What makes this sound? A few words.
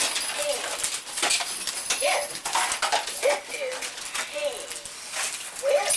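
children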